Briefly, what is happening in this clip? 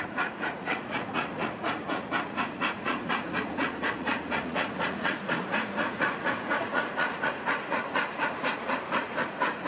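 Steam locomotive working toward the camera.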